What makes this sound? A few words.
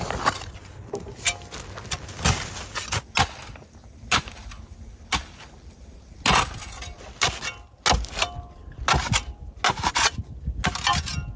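wood knocking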